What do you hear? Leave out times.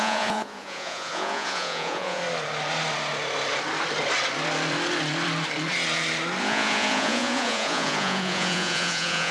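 Rally car engines revved hard on a gravel stage, three cars in turn, the pitch repeatedly climbing and dropping with each gear change and lift.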